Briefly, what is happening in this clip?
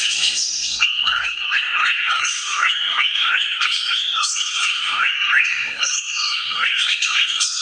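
A cockatiel and a budgie singing together: long runs of fast, repeated chirps.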